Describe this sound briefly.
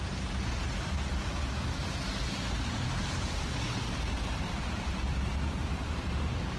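Diesel buses running at low speed in a slow queue, a steady engine rumble, with several short hisses of air brakes releasing.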